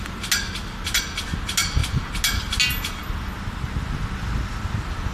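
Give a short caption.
Steady low rumble of engines and road traffic on a construction site.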